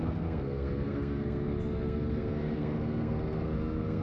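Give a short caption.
Small single-cylinder underbone motorcycle engines running, with a few throttle blips that rise and fall in pitch.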